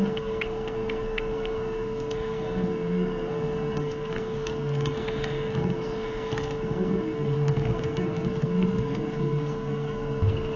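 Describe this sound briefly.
Computer keyboard keys being typed in short runs of clicks, over a steady electrical hum.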